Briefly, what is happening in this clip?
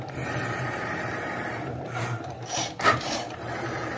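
Cricut Maker 3 cutting machine cutting printed medium cardstock with its fine-point blade: its motors whir steadily under many small clicks, with about four short, louder higher-pitched whines as the carriage moves.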